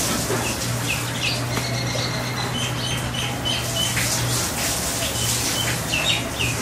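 Small birds chirping in quick runs of short, high notes, over a steady low hum.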